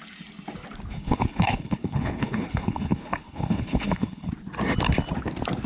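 Irregular knocks and thumps, several a second, starting about half a second in.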